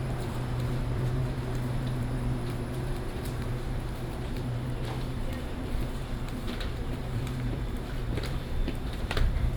Miaoli Station, 苗栗縣苗栗市 - To export direction
Walk at the station, Footsteps, from the station platform to export direction
Miaoli City, Miaoli County, Taiwan